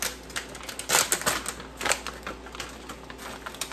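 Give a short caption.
Plastic bag of peeled garlic cloves crinkling as it is opened and handled, with irregular sharp crackles.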